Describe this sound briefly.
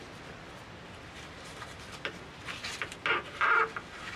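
Dry, papery onion skins rustling and crackling as onions are handled and worked onto a hanging onion string.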